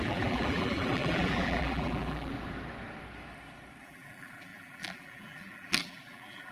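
A vehicle passing close by, a rushing swell that fades away over a few seconds, followed by two sharp clicks about a second apart, the second louder.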